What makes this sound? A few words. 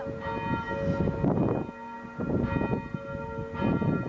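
church bell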